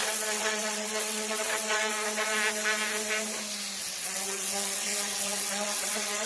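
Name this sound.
orbital sander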